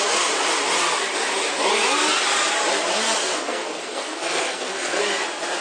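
Small two-stroke petrol engines of 1:5-scale radio-controlled racing cars running together, their pitch rising and falling constantly as they rev.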